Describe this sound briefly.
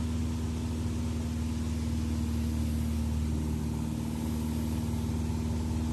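Van's RV-6A's piston engine and propeller running steadily, heard inside the cockpit.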